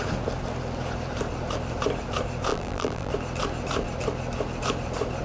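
Chef's knife thinly slicing scallions on a wooden cutting board: even, soft knife taps against the board, about three a second.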